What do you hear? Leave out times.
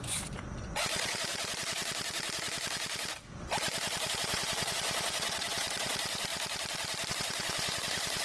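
Airsoft gun firing on full auto in long, rapid strings of shots.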